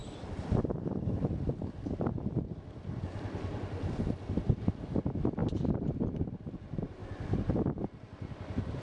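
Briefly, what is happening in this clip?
A motor vehicle running as it moves along a road, with gusty wind buffeting the microphone over a steady low rumble.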